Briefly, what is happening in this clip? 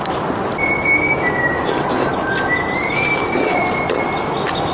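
Chewing and slurping of stir-fried leafy greens eaten with chopsticks.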